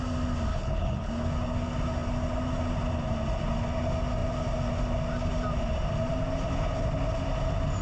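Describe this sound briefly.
Jet ski engine running at speed, its pitch climbing as it gets going.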